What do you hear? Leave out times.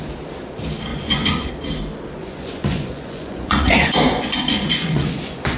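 Metal clanks and clinks from handling a bare engine block on a steel engine stand.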